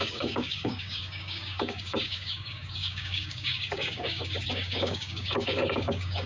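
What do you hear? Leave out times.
Small plastic trigger parts handled and pressed together by hand on a wooden tabletop.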